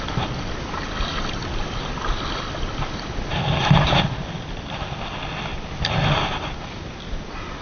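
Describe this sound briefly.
Spinning reel being wound to retrieve a lure.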